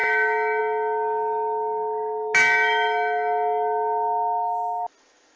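A deep bell struck twice, about two and a half seconds apart, each stroke ringing on in steady tones. The ringing is cut off abruptly about five seconds in, leaving only faint hiss.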